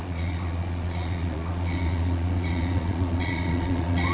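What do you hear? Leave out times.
Amtrak GE Genesis diesel locomotive pulling into the station, its engine rumble growing steadily louder as it draws alongside.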